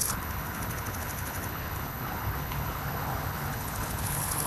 Poznan, Morasko, field road - third conversation
this is the third kind of cricket sounds i picked up on the same road. interesting that same animal uses so many different sounds within one area and time frame.